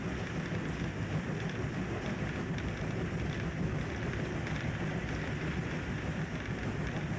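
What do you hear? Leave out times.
Class 52 steam locomotive running, heard from its footplate: a steady rumble of the engine and the wheels on the rails.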